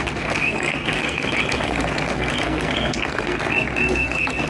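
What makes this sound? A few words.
applause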